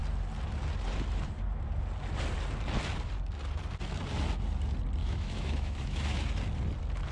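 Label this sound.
tarp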